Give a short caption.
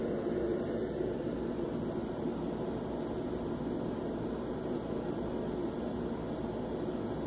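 Steady rain falling, an even rushing noise.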